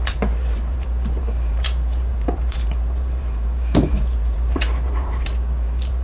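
Close-up eating: chewing and mouth smacks with scattered sharp clicks and taps of chopsticks and a fork on a plastic lunchbox tray, over a steady low hum.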